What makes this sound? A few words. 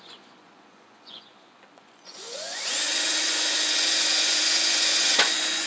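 cordless drill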